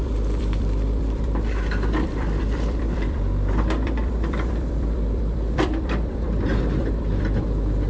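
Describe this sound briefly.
JCB 3DX backhoe loader's diesel engine running steadily, with scattered clanks and scrapes as the backhoe bucket digs into earth and gravel.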